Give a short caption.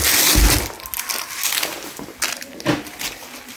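Clear plastic sleeve around a new cricket bat crinkling as the bat is handled.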